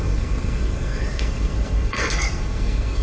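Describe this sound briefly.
Kitchenware being handled: scattered small clicks and clinks of a mug and glassware on a counter.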